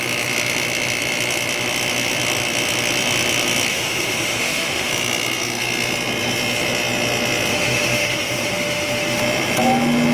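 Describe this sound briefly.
A 1997 Sharp window air conditioner running, its fan motor whirring with audible motor harmonics.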